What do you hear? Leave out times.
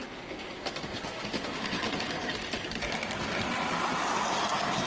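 Hornby OO gauge Princess Coronation Class model steam locomotive running on the layout track: motor whirr and wheel clicks, running smoothly without grinding or stuttering.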